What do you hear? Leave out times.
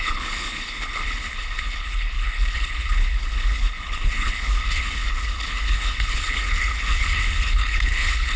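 Dog sled running over packed snow.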